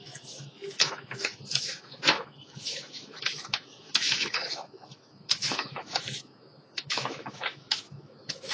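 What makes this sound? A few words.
clicks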